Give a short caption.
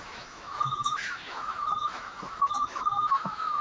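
A faint, steady high-pitched whine that wavers slightly, with scattered faint clicks.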